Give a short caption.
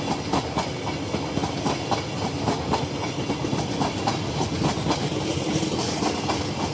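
Express train's passenger coaches rolling past at speed: a steady rumble with a rapid clickety-clack of wheels over rail joints.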